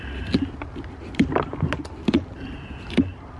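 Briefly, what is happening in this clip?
Kitchen knife cutting through a pumpkin's rind and flesh while carving a jack-o'-lantern face, giving irregular sharp cracks and clicks as the blade is pushed and worked through.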